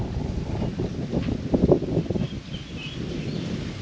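Wind buffeting the microphone: an uneven, low rush of noise.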